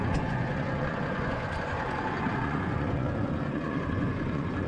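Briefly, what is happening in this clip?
Case IH Puma 200 CVX tractor's six-cylinder diesel idling steadily with the cab door open.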